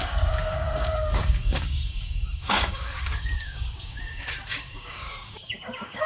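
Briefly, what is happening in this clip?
A rooster crows and clucks in the background with scattered clicks.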